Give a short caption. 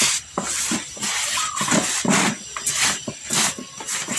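A dog making short, irregular vocal sounds, some with a rising and falling pitch.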